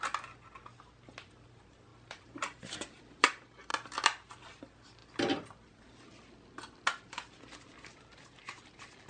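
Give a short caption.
Irregular clicks, knocks and light clinks of a blue plastic drive caddy, a solid-state drive and its small screws being handled and fitted together.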